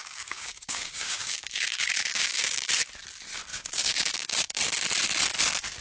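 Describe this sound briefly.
Velcro circles being pulled apart from hook-and-loop fabric close to the microphone.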